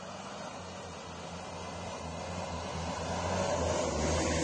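Jeep engine running as the vehicle drives toward the microphone, getting steadily louder as it comes close.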